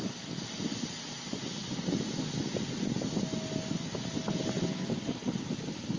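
Walking excavator working its bucket in gravel: engine running with a dense crunching and scraping, a few sharp clanks near the end, and a brief high whine around the middle.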